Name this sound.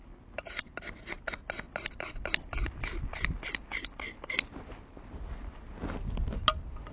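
knife scraping wood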